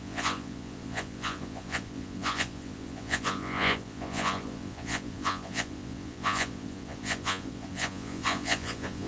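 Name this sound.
clicks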